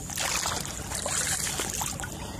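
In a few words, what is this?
kayak paddle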